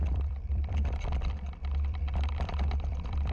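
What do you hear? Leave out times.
Loud wind buffeting an action camera's microphone, a steady low rumble, over the constant rattling and knocking of a 2008 Intense Tracer mountain bike descending fast over rough trail.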